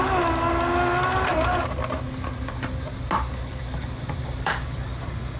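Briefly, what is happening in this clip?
Sony PlayStation 4's Blu-ray drive taking in a disc.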